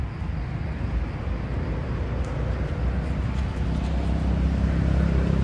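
Low engine rumble of a motor vehicle, growing louder in the second half.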